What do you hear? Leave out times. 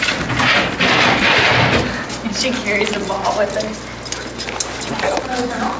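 Siberian huskies vocalizing, with indistinct voices in the room.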